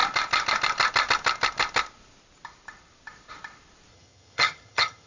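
A paintball marker firing a rapid string of about fifteen shots, some eight a second, then a few scattered single shots, and three more near the end about half a second apart.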